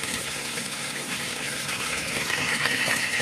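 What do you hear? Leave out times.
A stream of water pouring into a plastic tub of standing water, splashing and churning up bubbles.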